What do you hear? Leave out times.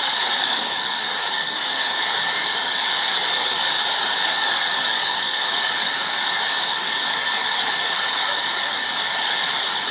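Eurocopter EC135 medical helicopter's twin turbine engines running at ground idle, a steady high-pitched whine.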